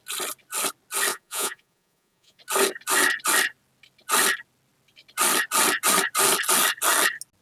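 Sewing machine stitching in about fifteen short spurts, each a fraction of a second, with brief silent gaps between them, running a second row of stitching over the sleeve seam to reinforce it.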